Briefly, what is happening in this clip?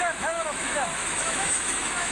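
Men shouting short, urgent calls to one another over a steady rushing background noise, the commotion of a hurried rescue in a street.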